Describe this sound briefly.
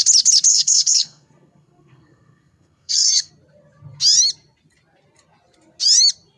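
Caged male sunbird singing.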